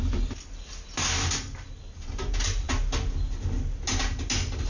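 Folded sheet metal rattling and clattering as it is handled while a bolt is fitted through its centre, with a few sharp metallic knocks, the loudest about a second in.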